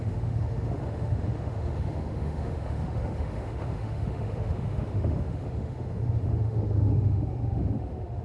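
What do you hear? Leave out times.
ATV engine running while riding along, a steady low rumble.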